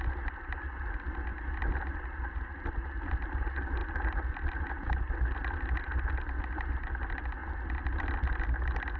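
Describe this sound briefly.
Mountain bike rattling and clattering over a rough, rocky downhill trail, with a dense run of knocks and clicks from the bike and camera mount. Steady wind rumble on the microphone of a camera riding along underneath.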